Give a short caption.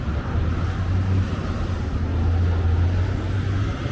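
City street traffic.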